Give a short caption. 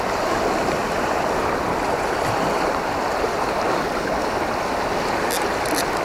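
River current flowing steadily, an even rushing of water.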